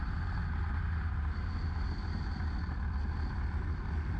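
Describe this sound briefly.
Harley-Davidson Dyna Low Rider S V-twin running at a steady cruise, heard from the rider's seat, its low rumble holding even with no revving or shifts.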